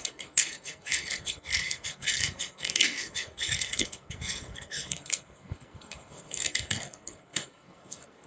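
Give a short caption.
Dry natural-stone slate pencils being scraped and rubbed together by hand and clicking against the other sticks in a box, in irregular scratchy bursts with short pauses between.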